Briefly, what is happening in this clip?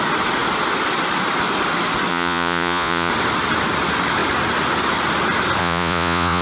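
Water rushing steadily over a low dam's spillway into whitewater below.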